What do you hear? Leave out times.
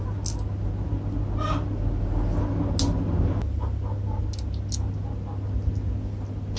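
Occasional light clicks and taps of small steel parts from an air impact screwdriver's hammer mechanism being handled, over a steady low hum.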